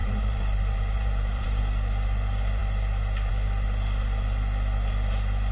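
Steady low electrical hum with a constant hiss, unchanging throughout.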